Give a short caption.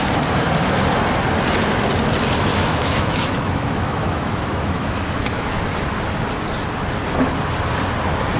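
Road traffic noise at a roadside market.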